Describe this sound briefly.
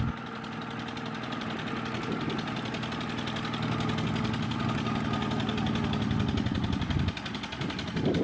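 Single-cylinder diesel engine of a two-wheel walking tractor chugging under load, a loud, steady knocking run. Its sound changes abruptly a few times as the shots cut.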